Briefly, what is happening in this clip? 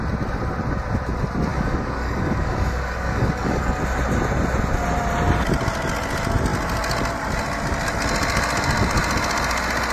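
DT-75 crawler tractor's diesel engine running hard, its dozer blade pushing manure into a pile, with a steady rapid knocking clatter. The engine is under heavy load and puffs black smoke.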